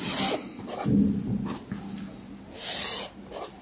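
Felt-tip marker drawing long straight lines on notebook paper: several separate, faint scratchy strokes of about half a second each.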